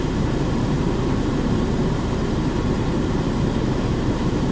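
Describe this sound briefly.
Steady running noise of a KC-UA460HSN city bus, a Nissan Diesel UA chassis with a Fuji Heavy Industries 7E body, heard from the passenger cabin: an even low diesel rumble with no marked change in pitch or level.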